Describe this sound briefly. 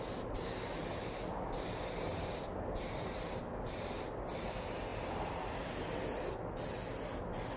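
Gravity-feed spray gun hissing as it sprays thinned, dye-tinted lacquer onto a guitar body. The passes are broken by about twenty brief pauses as the trigger is let go, over a steady low rumble.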